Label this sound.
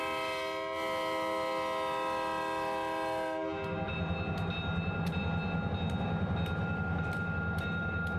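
diesel locomotive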